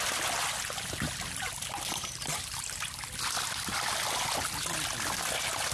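Wet splashing and squelching of mud and water as hands scoop stinging catfish out of shallow pond mud into baskets and bowls, full of short slaps and splats, with one sharp slap about one and a half seconds in.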